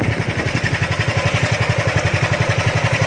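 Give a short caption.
A small engine running steadily with scattered clicks and knocks.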